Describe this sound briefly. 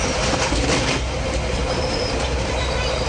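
Passenger train running on the rails, heard through an open barred coach window: a steady rumble with wheels clattering over rail joints and a few brief high squeals.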